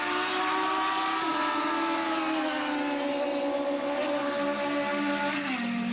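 Racing motorcycle engines running hard at high revs, the pitch sagging slowly and then dropping a step about five and a half seconds in.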